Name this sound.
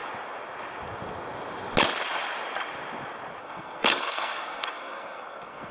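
gunshot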